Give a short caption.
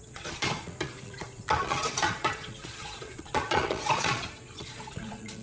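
A slotted metal ladle stirs and sloshes soup stock in an aluminium pot, clinking and scraping against the pot's side.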